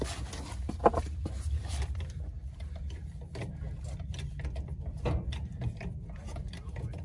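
Hydraulic trolley jack being pumped to lift a mobile home axle: irregular mechanical clicks and creaks, with a brief squeak about half a second in, over a steady low rumble.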